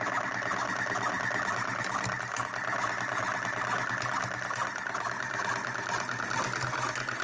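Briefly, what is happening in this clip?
Electric 12-volt cigarette tube-filling machine, lever-operated and hopper-fed, running steadily: its small motor whirs with a fast, even mechanical rattle as it fills tubes.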